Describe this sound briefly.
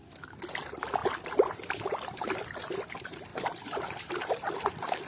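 Hands swishing and rinsing a toy in a tub of water.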